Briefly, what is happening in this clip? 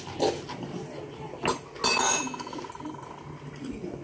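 Utensils clinking against bowls while eating, a few separate clinks.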